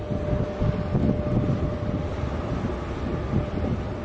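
EP1M electric locomotive hauling a passenger train into the station: a steady whine over a low rumble of wheels on rail.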